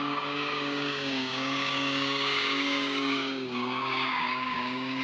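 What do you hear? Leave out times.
Drift car sliding through a corner, its engine held at high revs while the rear tyres squeal.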